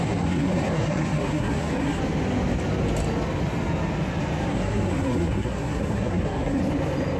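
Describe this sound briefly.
Cabin sound of a MAN NG313 articulated city bus on the move: a steady engine drone with road noise.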